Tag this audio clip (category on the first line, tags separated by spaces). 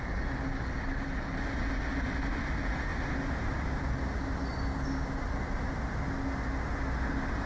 Soundscapes > Nature
modified-soundscape natural-soundscape alice-holt-forest artistic-intervention data-to-sound field-recording nature weather-data Dendrophone sound-installation raspberry-pi phenological-recording soundscape